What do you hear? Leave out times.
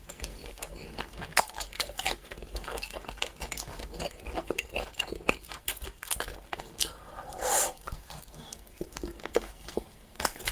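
Close-miked chewing of cooked octopus tentacle: a dense run of quick mouth clicks and smacks.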